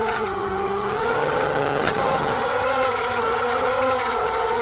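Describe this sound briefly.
Electric motors of a small FPV quadcopter (DYS BE1806 brushless motors on 5045 propellers), picked up by its onboard camera.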